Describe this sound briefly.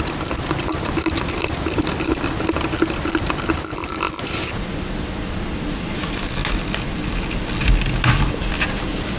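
Plastic keycaps being pressed onto the exposed switch stems of a SteelSeries Apex Pro TKL mechanical keyboard.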